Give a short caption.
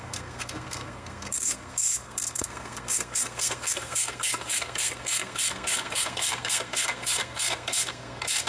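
Hand ratchet with a Torx T30 socket running a bolt back into the intake plenum.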